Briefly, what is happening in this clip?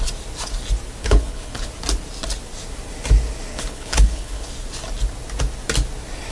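2016 Panini Phoenix football trading cards being handled by hand: quiet, irregular clicks and taps as the cards are flicked through, squared up and set down on the table.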